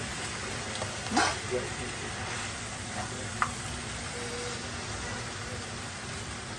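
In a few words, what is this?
stir-frying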